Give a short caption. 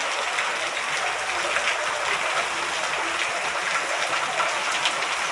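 Heavy rain falling steadily onto a wet street and standing water, a dense, even hiss of drops with no let-up.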